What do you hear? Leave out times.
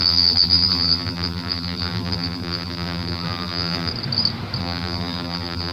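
Insects trilling in a high, continuous, rapidly pulsing tone.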